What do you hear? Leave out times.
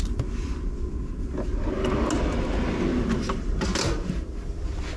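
Nightstand drawer and book being handled.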